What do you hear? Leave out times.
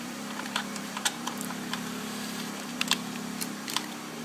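Irregular light metallic clicks and taps of hand tools and a bolt being worked loose and refitted, with a ground wire's ring terminal put onto it. A steady low hum runs underneath.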